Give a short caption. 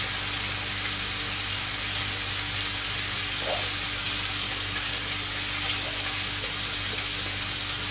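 Food sizzling in hot oil in a frying pan, a steady hiss with a few faint clicks.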